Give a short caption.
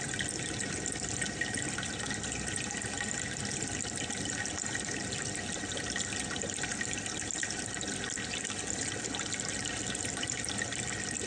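Aquarium water bubbling and trickling steadily, with a constant patter of tiny pops and drips.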